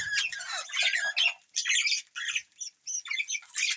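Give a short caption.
Flock of budgerigars chattering and chirping busily in quick, overlapping high-pitched calls, with a few brief low thuds.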